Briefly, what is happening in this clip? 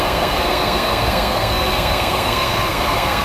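Boeing 747-400 freighter's jet engines running at taxi power: a steady rumble with a thin, high whine over it.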